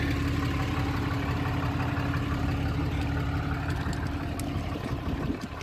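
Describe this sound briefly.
Dodge 5500 service truck's engine idling steadily.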